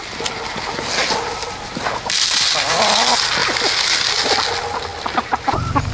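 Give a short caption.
A flock of hens clucking as they crowd a feeder and eat, while chicken feed is scooped out of a galvanized metal can and poured into a trough.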